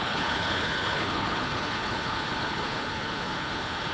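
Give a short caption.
An RC model airplane's motor and propeller heard from its onboard camera, running steadily with wind rush over the airframe.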